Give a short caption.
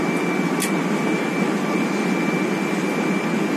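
Airliner cabin noise on final approach with the landing gear down.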